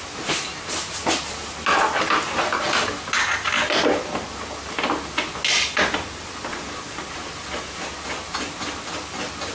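Clicks and knocks of a Miata's behind-the-seat air deflector being fitted and its screws started by hand with a screwdriver, left loose for now. The handling comes in a cluster of short knocks, the sharpest about five and a half seconds in, then settles to faint ticking.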